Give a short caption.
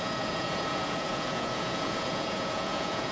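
Helicopter in flight heard from inside the cabin: a loud, steady rush of engine and rotor noise with a constant whine over it.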